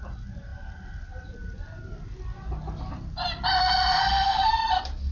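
A rooster crows once, loud, about three and a half seconds in, the call held for about a second and a half. Before it, the flock clucks softly.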